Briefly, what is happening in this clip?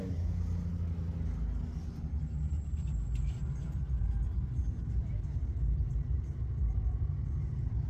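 Lowered mini trucks cruising past on the street: engines running and tyres on the road, under a deep low rumble throughout.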